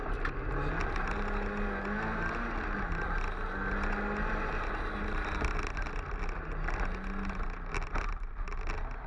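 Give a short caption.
Mk2 Ford Escort rally car's engine heard from inside the cabin, driven hard.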